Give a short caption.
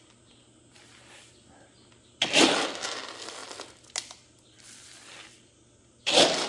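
Handfuls of dry, red-coated soybean seed being scooped from a plastic basin with a plastic scoop and poured out in heaps onto a drying mat, each pour a short rush of spilling beans.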